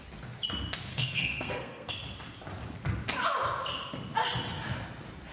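Footfalls thudding and shoes squeaking sharply, about five times, on a wooden hall floor during a fast choreographed fight, with grunts and breaths of effort.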